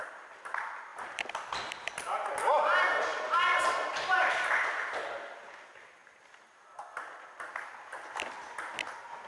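Table tennis ball clicking off bats and table in quick succession during a doubles rally, then loud shouting voices after the point is won, about two and a half seconds in. Near the end the ball clicks start again as the next rally is played.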